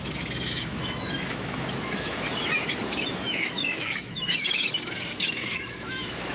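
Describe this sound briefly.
Ocean surf washing in waves, with small birds chirping and calling over it.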